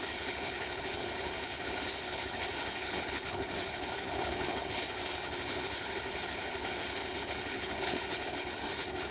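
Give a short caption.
Alternator-powered Tesla coil running: a steady electrical hiss and buzz from its arcing, over a constant machine hum.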